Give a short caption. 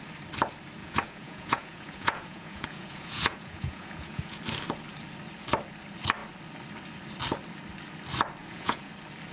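Chef's knife dicing cucumber and onion on a wooden cutting board.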